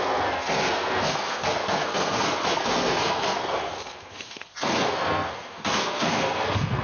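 Close, heavy gunfire: rapid shots in quick succession that thin out about three and a half seconds in, then two more loud bursts of shots around four and a half and five and a half seconds in.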